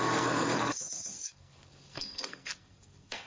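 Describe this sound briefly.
Drill-press mill spindle, running on new angular contact bearings, cutting aluminium with a carbide end mill: a steady machine hum and whine with cutting noise.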